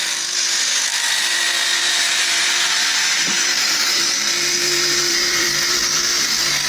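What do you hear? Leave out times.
Corded Milwaukee jigsaw running steadily as its blade saws through large-diameter white PVC pipe, heard from inside the pipe.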